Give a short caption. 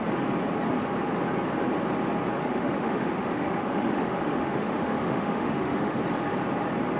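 Solidoodle 3 3D printer running mid-print: a steady whine from its stepper motors as the print head moves, with a repeating high warble of small rising and falling sweeps.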